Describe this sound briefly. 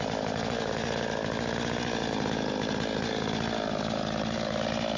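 Stihl 250 two-stroke chainsaw revving.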